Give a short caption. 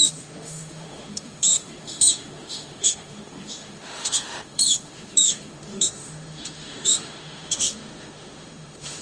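Newborn pinky mouse squeaking over and over while a baby snow corn snake swallows it alive.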